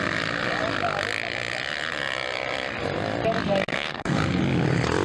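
Motocross dirt bike engines revving, the pitch rising and falling as the riders work the throttle. The sound breaks off briefly about four seconds in.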